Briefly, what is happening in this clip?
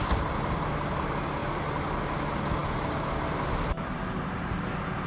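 Heavy diesel truck engine idling, a steady low rumble.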